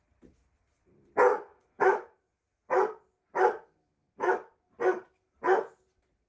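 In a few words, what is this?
dog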